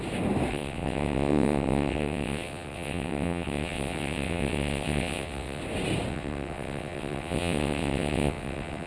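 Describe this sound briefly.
Wind rushing over the camera's microphone from the paraglider's airspeed.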